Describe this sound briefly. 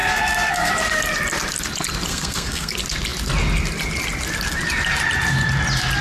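Stray cats eating wet food from plastic trays: a run of small wet clicks from chewing and licking.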